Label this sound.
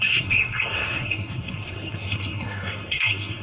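birds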